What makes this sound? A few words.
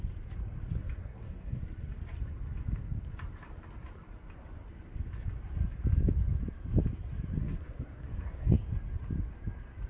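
wind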